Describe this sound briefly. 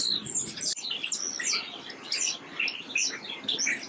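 Many small songbirds chirping at once: a dense, continuous chorus of quick high chirps and short downward-sweeping calls.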